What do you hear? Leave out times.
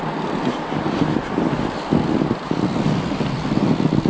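Wind buffeting the microphone of a camera on a moving fat bike, mixed with the rumble of its wide tyres rolling on packed snow; the noise swells and dips unevenly.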